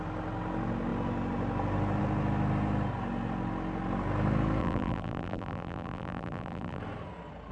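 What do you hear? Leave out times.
JCB 3CX backhoe loader's diesel engine running steadily while it digs.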